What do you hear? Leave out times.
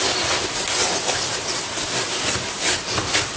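Hands rubbing and patting a ball of whole-wheat dough on a wooden board: irregular soft scuffs and light taps.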